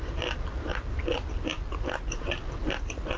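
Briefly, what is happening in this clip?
Close-up chewing of a mouthful of raw, uncooked basmati rice: dense, rapid crunching and cracking of the dry grains between the teeth, going on without a break.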